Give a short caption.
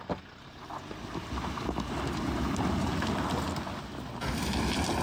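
Toyota Fortuner SUV engine pulling hard while its tyres spin in loose sand and gravel on a steep off-road climb. The vehicle is struggling, its chassis scraping and beaching, with a few sharp knocks of stones and wind on the microphone.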